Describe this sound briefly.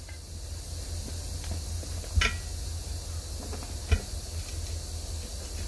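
A few light metallic clinks of a steel tire iron against a 19.5-inch truck wheel rim.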